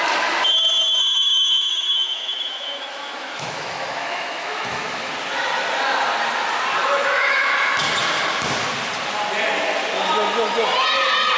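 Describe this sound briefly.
Indoor volleyball rally: the ball being struck and hitting the hard court with sharp slaps and thuds at irregular moments, over constant shouting and calling from players and spectators in a reverberant hall.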